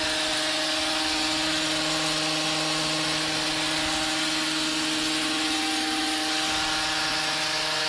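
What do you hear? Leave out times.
Stihl HS 56 C two-stroke gas hedge trimmer running steadily at high revs while cutting through a shrub.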